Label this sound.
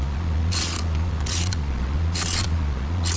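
ratchet wrench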